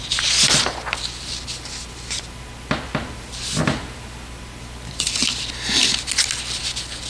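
Soft paper rustling and a handful of light clicks and taps as papers are handled at a wooden pulpit, with a sharper cluster of clicks about two thirds of the way through.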